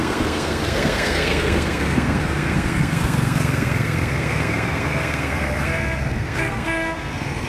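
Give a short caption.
Kubota L5018 tractor's diesel engine running steadily.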